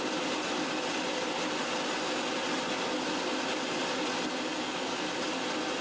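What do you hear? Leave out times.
Metal lathe running while a sharp-pointed carbide tool bit takes a light cut of a few thousandths off a round bar as the carriage feeds along: a steady machine whir with the hiss of cutting.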